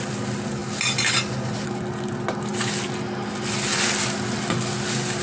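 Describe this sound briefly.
Beaten egg and bread frying on a flat-top griddle, sizzling steadily, with a metal spatula now and then clicking and scraping on the plate. A steady low hum runs underneath.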